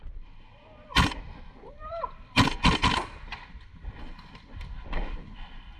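Airsoft gunfire: a sharp single shot about a second in, then a quick group of three shots about a second later.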